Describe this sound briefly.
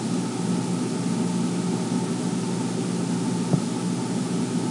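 Steady low background hum of room noise, with a few faint, brief clicks scattered through it.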